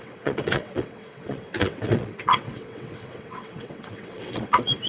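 Plastic food bowls knocking and clattering against a wire cage top as they are handled and set down, a run of separate knocks. Near the end come a couple of short high squeaks from the guinea pigs.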